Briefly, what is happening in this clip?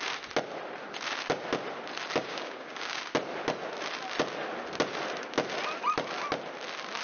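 A fireworks display going off.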